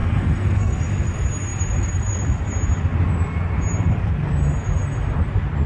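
Road traffic going by: a school bus and cars pass on the road, giving a steady low rumble.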